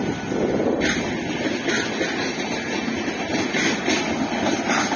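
Indian Railways express train rolling past: a steady rumble of wheels on rail, with a few sharp clacks as wheels cross rail joints.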